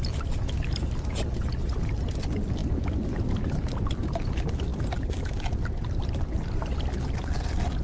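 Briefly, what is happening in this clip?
Steady, unbroken water noise like rain or pouring water, heaviest in the low range: the masking track of a subliminal audio.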